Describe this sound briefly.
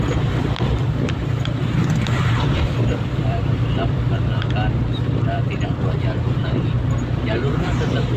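A car driving in the rain, heard from inside the cabin: a steady low engine and road hum, with raindrops ticking irregularly on the windshield.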